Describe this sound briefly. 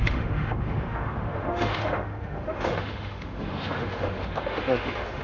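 Steady outdoor wind and sea-water noise on the microphone, with faint voices.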